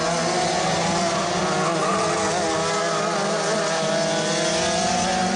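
Several two-stroke racing kart engines running at high revs together, their pitches wavering up and down as the karts lift and accelerate through the corners.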